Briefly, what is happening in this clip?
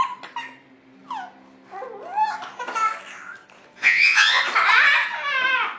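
Baby and young boy laughing in short bursts of giggles.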